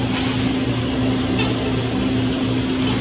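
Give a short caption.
A machine running with a steady low hum and an even whooshing noise, with a few faint ticks over it.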